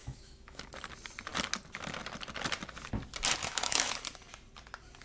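A plastic snack bag crinkling as it is handled and pulled open, a run of irregular crackles.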